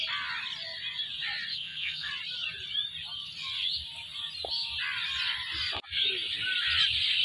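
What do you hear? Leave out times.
Dense chorus of many birds chirping and calling at once, a busy overlapping chatter.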